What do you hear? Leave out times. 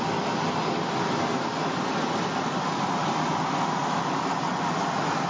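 Robinson R66 Turbine helicopter in flight, heard from inside the cabin: its Rolls-Royce RR300 turboshaft engine and rotors make a loud, steady drone with a faint steady whine.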